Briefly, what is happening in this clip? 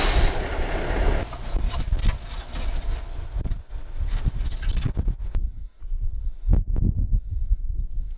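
Diesel engine of a 1983 Peterbilt 359 semi truck running as the truck is driven out and rolls up.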